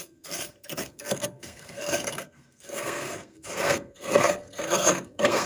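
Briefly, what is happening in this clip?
Thick freezer frost being scraped with a small hand tool.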